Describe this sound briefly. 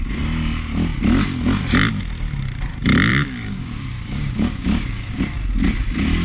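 KTM 530 EXC dirt bike's single-cylinder four-stroke engine under way, its pitch climbing and dropping back again and again as the rider opens the throttle and backs off, with scattered knocks and rattles from the bike over rough ground.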